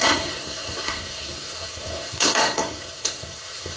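Metal spatula scraping and knocking against a metal kadhai as an onion-tomato masala is stirred, with a couple of strokes at the start and a quick run of them past the middle. A faint sizzle of the frying masala runs underneath.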